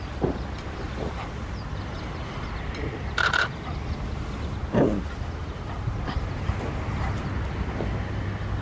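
Two short animal calls over a steady low outdoor rumble: a sharp double call about three and a half seconds in, the loudest sound, and a shorter, lower call about a second and a half later, with a few faint ticks in between.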